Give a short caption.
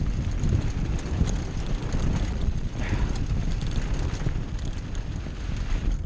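Diamondback Hook mountain bike ridden fast down a dirt trail, heard through an action camera: wind buffeting the microphone in a steady rumble, with tyres on loose dirt and the bike clattering and knocking over bumps at irregular intervals.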